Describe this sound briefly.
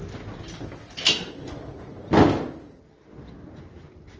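Hotel elevator arriving and its sliding doors opening.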